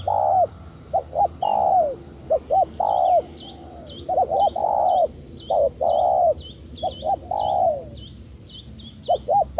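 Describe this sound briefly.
A dove cooing over and over, in short arched coos that come in quick groups of two to four.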